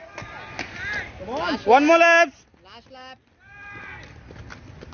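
Voices calling out at a roller-skating race. One loud, drawn-out shout comes about a second in and a fainter call about a second later, with quieter voices toward the end.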